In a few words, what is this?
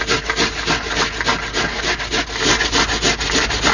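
scraping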